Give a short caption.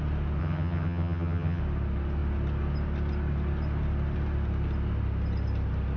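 Off-road vehicle engine running steadily at cruising speed, heard from on board while driving a dirt trail, a deep steady drone with no revving.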